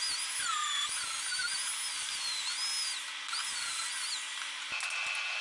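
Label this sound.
grinder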